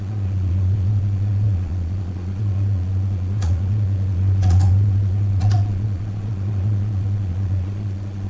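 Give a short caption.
Panasonic inverter microwave oven running: a steady low hum with its fan.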